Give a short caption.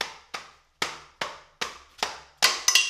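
Hand-cranked metal ring roller being turned as it bends a steel strip into a ring, giving irregular sharp metallic clanks and clicks.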